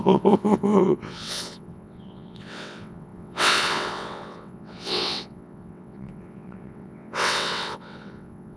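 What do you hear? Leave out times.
A man's heavy, sharp breathing while standing in very cold water.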